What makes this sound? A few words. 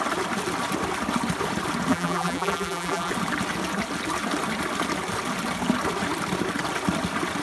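stream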